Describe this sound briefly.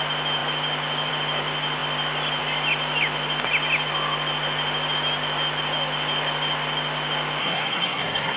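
Night bush ambience: a steady hum with a few faint chirps.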